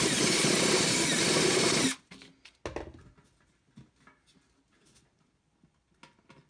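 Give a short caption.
Power drill turning a step bit through the thin metal lid of a paint can, boring a hole.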